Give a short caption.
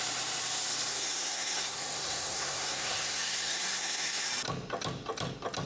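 Belt grinder grinding a forged steel chopper blade: a steady loud grinding noise that dips briefly a few times as the blade is lifted off the belt.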